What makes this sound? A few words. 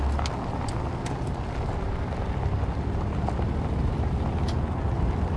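car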